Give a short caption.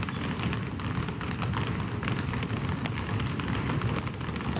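Several basketballs being dribbled at once on a hardwood gym floor, a dense, irregular patter of overlapping bounces.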